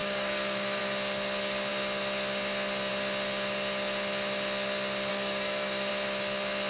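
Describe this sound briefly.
MV Agusta inline-four motorcycle engine running on a test-bench dynamometer during its hot test.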